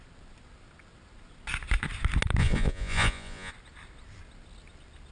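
A brief flurry of knocks, thumps and rustles lasting about a second and a half, starting about two seconds in, as a caught largemouth bass is handled and shifted in the hand close to the microphone.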